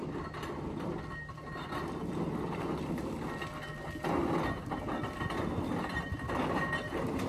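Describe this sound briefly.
Foden steam traction engine working as it drives slowly past, a continuous mechanical clatter with scattered louder knocks.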